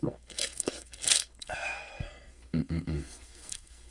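A food wrapper being crumpled and scrunched in the hands, in several irregular crinkling bursts.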